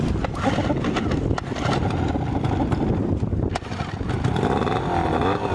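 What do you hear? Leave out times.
Small Yamaha two-stroke tiller outboard running out of the water.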